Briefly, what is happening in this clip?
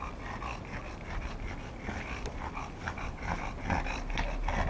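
Bulldogs panting as they play, with scattered sharp clicks and scrapes.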